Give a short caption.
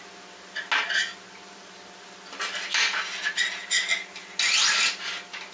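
A tungsten-alloy pocket sharpener scraped along the steel blade of a Y-shaped vegetable peeler.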